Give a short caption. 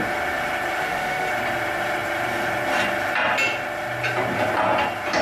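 A workshop machine hums steadily.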